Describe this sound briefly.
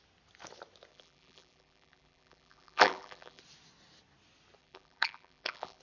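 Hands squeezing a soft chocolate mochi-cake squishy toy: a handful of short, sharp sounds from the toy's soft skin being pressed and worked.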